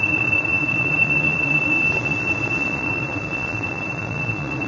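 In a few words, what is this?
chime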